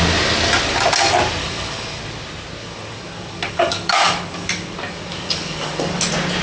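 A few sharp clicks and knocks from handling a manual steel-rule die bending machine, the loudest about four seconds in, over a low engine hum that grows near the end.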